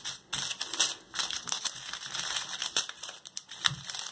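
Small clear plastic bags of diamond painting drills crinkling and rustling in a series of irregular crackles as they are picked up and gathered together in a hand.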